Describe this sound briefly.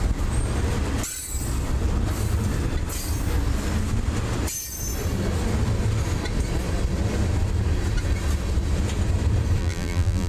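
Ethanol tank cars of a freight train rolling steadily past at close range: a continuous rumble and clatter of steel wheels on the rails.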